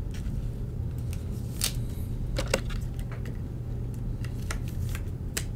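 Trading card being handled and fitted into a clear plastic card case: a run of short scratchy scrapes and clicks, the loudest about two and three seconds in, over a steady low room hum.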